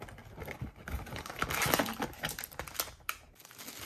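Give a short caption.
Baked crackers being crushed by hand inside a clear plastic bag: crinkling plastic and crunching.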